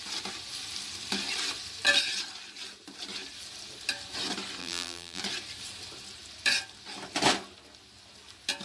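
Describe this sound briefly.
Freshly added sliced onions sizzling in hot oil in a large metal pot while a metal ladle stirs them, scraping and knocking against the pot several times.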